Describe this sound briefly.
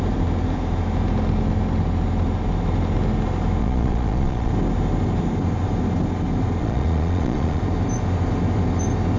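Light aircraft engine and propeller running steadily at low power during line-up on the runway, heard from inside the cockpit.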